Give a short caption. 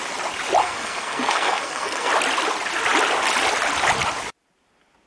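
Lake water lapping and splashing in small waves, a steady wash full of little splashes.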